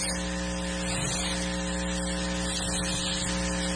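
Steady electrical mains hum, a low buzz with its row of overtones, carried by the microphone and sound system, with a few faint handling sounds near the microphone.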